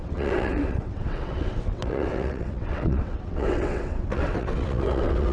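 Indistinct voices and outdoor background noise, with a sharp knock about three seconds in.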